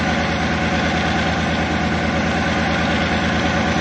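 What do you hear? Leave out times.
Diesel locomotive idling steadily, an even engine hum that holds the same pitch throughout.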